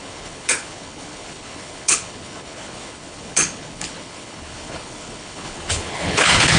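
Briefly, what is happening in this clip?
Scattered light knocks and clicks of someone moving about a room and handling things.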